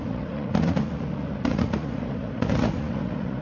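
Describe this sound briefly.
Daytime fireworks display.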